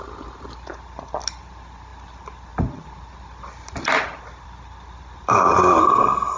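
A man lets out a long, breathy sigh of satisfaction after a sip of hot coffee, starting sharply and fading away over about a second and a half. Just over a second before it comes a single sharp click, with a few faint small clicks earlier.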